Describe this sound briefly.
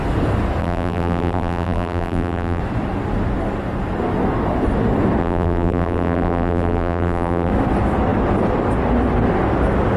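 City street ambience: a steady low rumble of traffic and urban noise.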